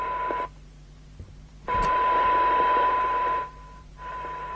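Thunderpole T2000 CB radio's received audio: a steady 1 kHz test tone over hiss. It cuts out about two-thirds of a second in, comes back louder with a click near two seconds, dips again briefly around four seconds and returns quieter, as the set's RF gain control is worked.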